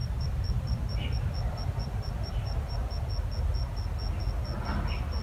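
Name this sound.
cricket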